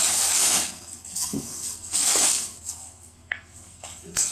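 Small bowl and spoon being handled at a kitchen counter: two short rushing noises, each under a second, and a sharp click near the end.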